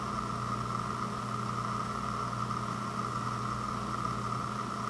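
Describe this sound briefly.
Steady background hiss with a low hum and no distinct events: room tone.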